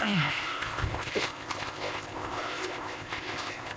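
Water splashing and sloshing as a person wades and a dog swims, with a goose being pulled from the water. A short sound falling in pitch comes right at the start and again near the end.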